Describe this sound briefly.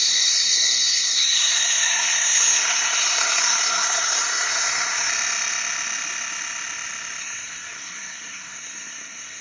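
Analog motor of an HO scale Athearn SD40T-2 model locomotive with no decoder, running on DCC track power. It gives the high-pitched whine that a decoder-less motor makes on DCC. The whine is loud as the engine passes close.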